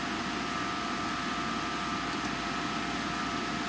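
Steady low hiss of room tone picked up by a computer microphone, with two faint steady whining tones.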